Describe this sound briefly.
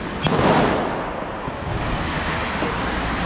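Fireworks on New Year's night.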